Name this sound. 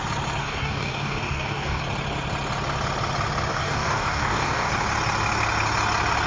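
diesel engine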